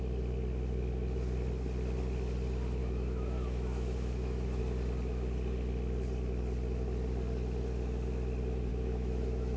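Sightseeing boat's engine running steadily under way, a constant low hum with several steady tones above it.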